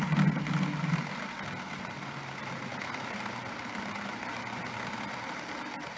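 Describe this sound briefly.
Model railway locomotives running on the layout's track: a steady electric motor hum and wheel rumble on the rails. The sound changes at each cut.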